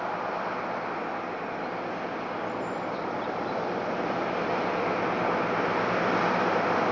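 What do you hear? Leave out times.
Diesel locomotive working hard under power as it passes.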